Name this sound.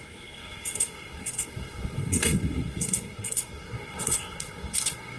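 jet aircraft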